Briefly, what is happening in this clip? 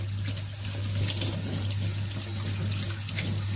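Kitchen tap running steadily into a stainless-steel sink as hands turn and rub fresh potatoes under the stream.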